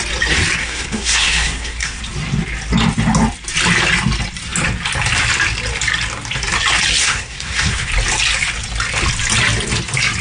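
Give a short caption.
Kitchen tap running into a plastic tub of kale in a stainless steel sink, with hands swishing and splashing the leaves as they are rinsed. Occasional sharp knocks.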